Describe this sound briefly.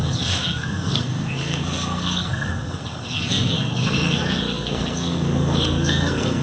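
Small birds chirping faintly in the background, over light clicks and rustles of a metal trouser zipper pull being batted and mouthed by a kitten.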